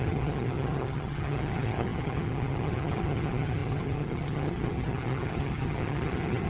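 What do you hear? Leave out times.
Steady wind rush and road noise on a camera mounted on a road bike riding at about 24 mph in a race pack.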